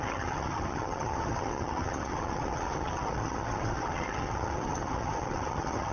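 Irregular clicks of a computer mouse and keyboard keys as drawing objects are selected and deleted, over a steady low hum.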